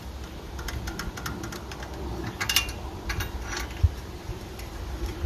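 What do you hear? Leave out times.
Scattered light metal clicks and taps as a pushrod is worked out from the rocker arm of an 18 hp Kohler engine with its valve cover off, over a low rumble.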